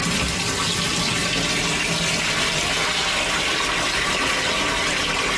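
Kitchen tap running steadily into a steel bowl of rice in a stainless-steel sink, with a hand swishing the grains as the rice is rinsed.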